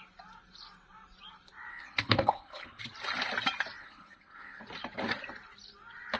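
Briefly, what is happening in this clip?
Hands washing a plastic cap in a plastic tub of water: splashing and sloshing with sharp plastic clicks and knocks.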